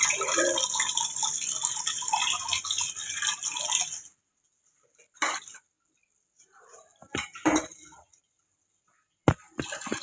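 Kitchen tap running onto dishes in a stainless-steel sink for about four seconds, then stopping. A few clinks of crockery follow, and near the end the water runs again with plates clattering in the sink.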